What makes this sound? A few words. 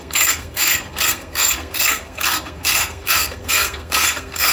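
ratchet wrench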